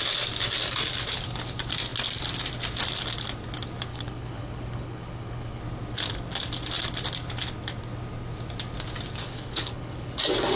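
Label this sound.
plastic bag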